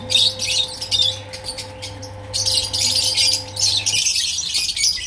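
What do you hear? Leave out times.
Flock of lovebirds chirping and chattering continuously in rapid, overlapping high calls.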